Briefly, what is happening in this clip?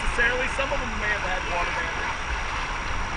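Steady rush of river water through rapids around the raft, with a low wind rumble on the microphone and faint voices talking under it.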